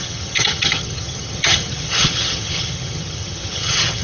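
Typing on a computer keyboard: a few separate keystrokes in the first two seconds, the sharpest about one and a half seconds in.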